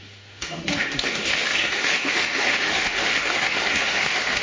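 Audience applauding, a dense crackle of many hands clapping that starts suddenly about half a second in and holds steady.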